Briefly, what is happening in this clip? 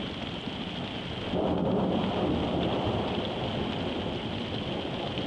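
Thunderstorm: rain falling steadily.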